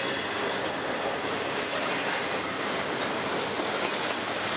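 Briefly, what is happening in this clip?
Double-stack intermodal container cars of a long freight train rolling past: a steady noise of steel wheels on rail, with scattered knocks.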